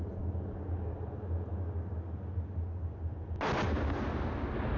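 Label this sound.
artillery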